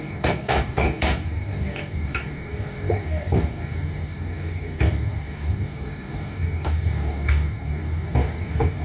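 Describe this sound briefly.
Roti dough being worked by hand on a kitchen counter.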